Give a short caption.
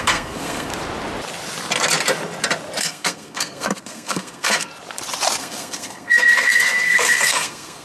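Metal tent stove being unpacked: its parts clink and clatter as the nested stovepipe sections are pulled out of the firebox and the door is handled. The knocks are irregular.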